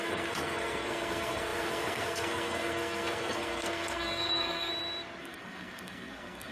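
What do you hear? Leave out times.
Canon ImageClass MF634CDW colour laser printer running as it prints a page: a steady motor hum with two sharp clicks of the paper mechanism early in the run. A brief high tone follows.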